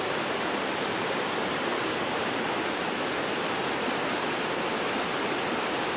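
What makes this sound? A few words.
rushing water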